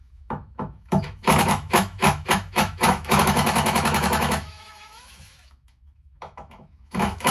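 Cordless drill-driver turning a screw: a string of short trigger bursts, then a run of about a second and a half that winds down, and another run near the end.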